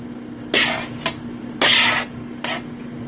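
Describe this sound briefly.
Metal spoon scraping and clinking against a plastic cooker bowl and a glass mixing bowl as cooked potato cubes are scraped out and tumble in: irregular sharp clicks with a few short scrapes.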